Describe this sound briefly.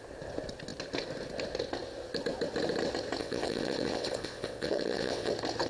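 Clothing and gear rustling and scraping against a body-worn camera, with many scattered sharp clicks and cracks.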